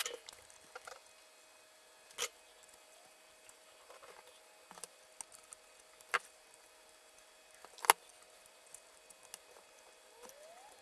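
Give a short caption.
Irregular light clicks and taps of pliers and component leads being worked in the wiring of a small tube tester's chassis, with a few sharper snaps.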